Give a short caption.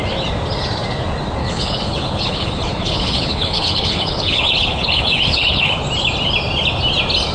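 Several songbirds chirping and trilling continuously, with quick overlapping notes, over a steady low background rumble.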